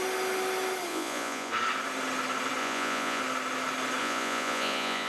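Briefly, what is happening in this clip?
Vitamix 780 blender motor running with an empty jar while its speed is changed mid-blend.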